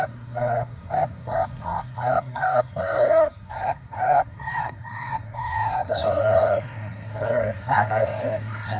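Dogo Argentino puppy whimpering: short, high, wavering cries about two a second, a few drawn out longer, over a low steady hum.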